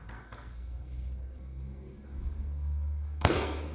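Table tennis ball clicking a few times, then a low steady hall hum, broken about three seconds in by a sharp, loud ball strike and another click just before the end.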